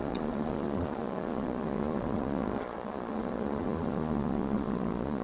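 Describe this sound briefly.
In-cabin sound of a BMW 520d F10 on the move: a steady low rumble of road noise and its four-cylinder turbodiesel.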